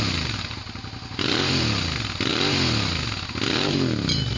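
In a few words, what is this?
motorcycle exhaust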